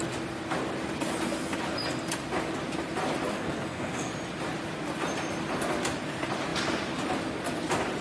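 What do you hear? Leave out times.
Poultry processing line with a belt weight-sorting machine running: a steady machine hum with a held low tone, and irregular knocks and clatter on the stainless steel chutes as whole chicken carcasses are handled and sorted.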